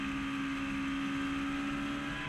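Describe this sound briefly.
Yamaha R6 (5EB) 600 cc inline-four engine, heard from onboard at trackday pace: the revs climb and fall repeatedly through the gears, with brief dips at each gear change, high and steady for a stretch around the straight and lower through the corners.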